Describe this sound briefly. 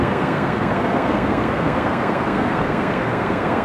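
Fast, swollen river running through whitewater rapids: a steady, loud rush of water.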